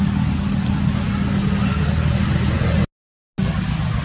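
Steady low rumble with no distinct events, cutting out completely for about half a second a little over two and a half seconds in.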